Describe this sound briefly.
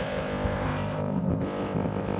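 Motorcycles ride past close by one after another, each engine's pitch dropping as it goes by.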